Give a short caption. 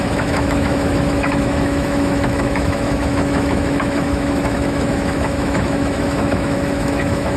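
Concrete mixer truck running steadily, a constant engine hum, while wet concrete slides down its chute, with scattered light knocks.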